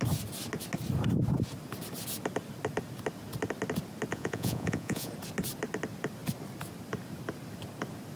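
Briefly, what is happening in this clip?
Apple Pencil tip tapping and scratching on an iPad's glass screen while writing by hand: many quick, light clicks in irregular runs.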